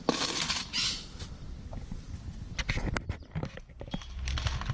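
Dog eating dry kibble from a stainless steel bowl. A scraping rattle sounds about a third of a second in as the bowl is put down on the tile, then irregular crunching and clinks of food against the metal.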